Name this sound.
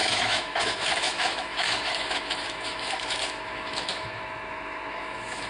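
parchment paper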